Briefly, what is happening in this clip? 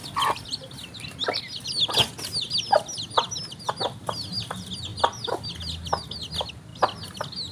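Free-range village hen (ayam kampung) clucking now and then while her chicks peep almost without a break, high and rapid, with light scratching in dry leaves.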